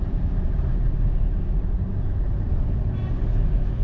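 Steady low rumble of a road vehicle driving through city streets, engine and road noise with no clear individual events.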